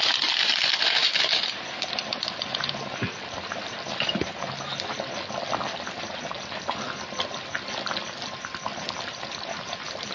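Goat meat curry simmering in a metal wok over a wood fire, opening with a loud crackling hiss for about two seconds that then settles into a quieter steady bubbling, with scattered small clicks of a metal spoon stirring against the pan.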